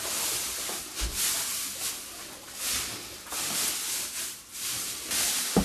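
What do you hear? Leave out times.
Dry hay rustling as it is carried and spread by hand over a wooden floor, with scattered knocks and bumps on the wooden boards.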